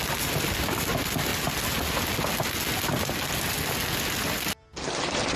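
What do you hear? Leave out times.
Hail pelting a wet paved street and grass: a dense steady hiss of impacts with sharper individual clicks of stones striking the ground.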